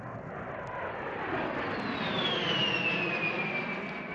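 A-10 Thunderbolt II's twin TF34 turbofan engines flying past. The jet noise swells to a peak about three seconds in and then eases. A high turbine whine drops steadily in pitch through the second half as the aircraft goes by.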